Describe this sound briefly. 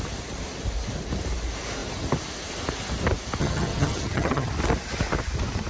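Typhoon wind gusting hard and buffeting the microphone in repeated blasts, mixed with the wash of storm waves breaking against a harbour wall.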